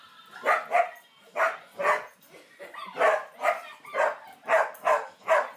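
A spaniel barking in quick, short barks, about ten in all, many coming in pairs.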